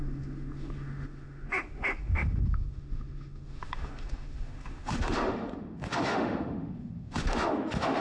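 A few short duck quacks about one and a half seconds in, then a volley of about five shotgun blasts in the second half, each followed by a ringing echo, as hunters shoot at incoming ducks.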